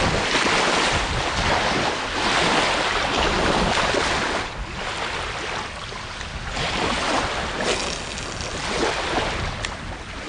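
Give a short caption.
Wind gusting over the microphone, with small waves lapping at the shoreline, rising and falling unevenly.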